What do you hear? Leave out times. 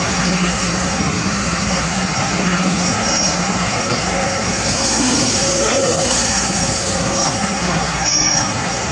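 Kobelco SK200 hydraulic excavator running steadily under load while digging, with high metallic squeals and a few sharp clanks from its tracks and bucket.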